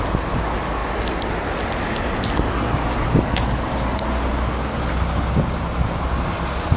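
John Deere 8230's 9.0-litre six-cylinder diesel engine idling steadily, with a few light clicks and a short burst of louder noise about six and a half seconds in.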